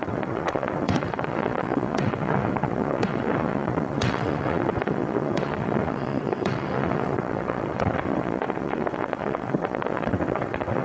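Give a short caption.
Fireworks display: a continuous rumble and crackle of bursting shells.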